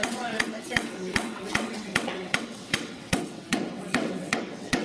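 Hammer blows at a steady pace, about two and a half sharp strikes a second, some fourteen in all, the blows a little louder in the middle.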